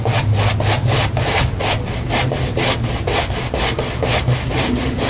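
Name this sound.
shaving brush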